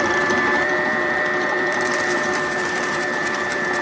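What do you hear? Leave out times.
Electric stand mixer with a centre-drive bowl running at a steady speed, its beaters creaming butter and shortening for a cake batter.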